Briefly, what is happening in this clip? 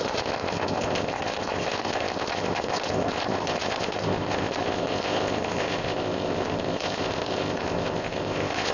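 Downhill mountain bike ridden fast over dirt and rock: a steady rush of wind and tyre noise on the camera microphone, with frequent sharp rattles and knocks from the bike hitting bumps and stones.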